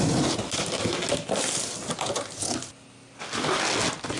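A knife slitting the packing tape on a cardboard box, with scraping and clicks. Near the end comes a burst of crinkling from plastic air-cushion packaging being lifted out of the opened box.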